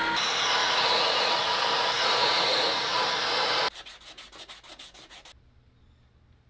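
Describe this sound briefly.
Metal lathe turning a turntable platter disc.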